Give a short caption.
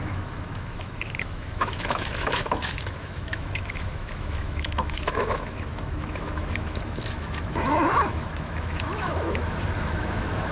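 Stray tabby kitten chewing dry cat food from a plastic dish, with scattered short crunching clicks, over a steady low rumble of street background.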